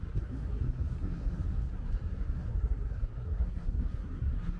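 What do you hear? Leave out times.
Steady low rumble of outdoor city street noise, with a few faint clicks.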